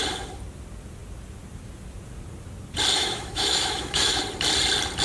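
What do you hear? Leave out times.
Shurflo 12 V diaphragm water pump motor spinning in short spurts as power is touched to it on the bench, pump partly disassembled.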